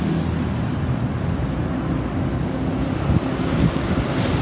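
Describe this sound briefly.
Distant jet rumble from an Airbus A320neo's CFM LEAP-1A turbofans, heard from the ground and slowly growing louder as the airliner approaches.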